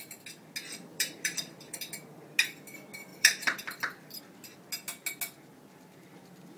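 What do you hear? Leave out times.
Dry dog food being scooped and tipped into stainless-steel feeding bowls, clinking and rattling against the metal.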